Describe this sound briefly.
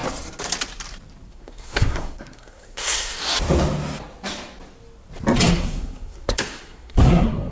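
About a dozen separate knocks and thuds of objects being handled and set down, the early ones going with shopping lifted from a trolley into a car boot.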